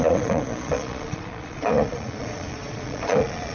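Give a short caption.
Sharp metallic clunks, about four of them, as the hydraulic outrigger legs of a Palfinger truck crane are raised and knock into their stowed position, over the steady running of the truck and its hydraulics.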